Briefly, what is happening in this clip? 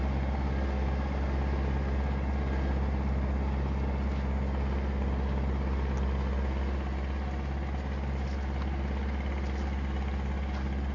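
Zetor 7340 Turbo tractor's four-cylinder turbo-diesel engine running steadily while pulling a plough.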